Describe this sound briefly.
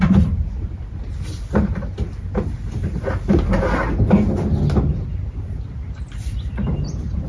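Scattered knocks and clatter of things being handled and stepped on.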